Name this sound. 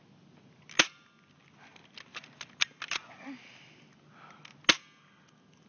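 airsoft gun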